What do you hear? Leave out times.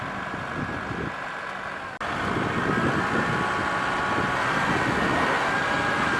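Two diesel farm tractor engines running hard under load as one tows the other, stuck in deep mud.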